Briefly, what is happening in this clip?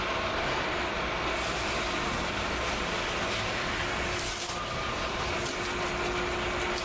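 Hydraulic power pack of a motor-stator splitting machine running steadily.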